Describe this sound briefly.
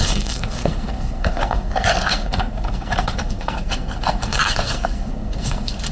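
Wrapping on a box and packs of football trading cards being torn open and crinkled by hand, in short scattered rips and crackles.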